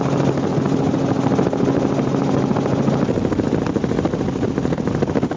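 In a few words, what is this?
helicopter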